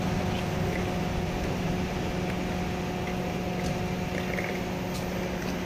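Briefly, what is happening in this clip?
Steady machinery hum of a cruise ferry's engines and ventilation: a constant drone carrying a few steady tones, with a few faint clicks now and then.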